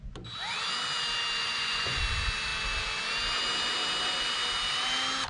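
Electric power tool motor spinning up with a rising whine, running at a steady high pitch for about five seconds, then cutting off abruptly.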